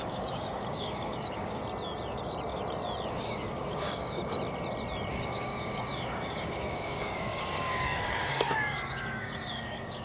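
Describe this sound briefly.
Small birds chirping and singing steadily.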